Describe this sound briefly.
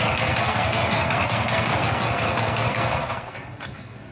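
Vintage Vespa PL170 scooter's two-stroke single-cylinder engine idling with fast, even firing pulses.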